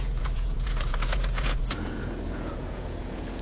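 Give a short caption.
Police patrol SUV idling with a steady low hum.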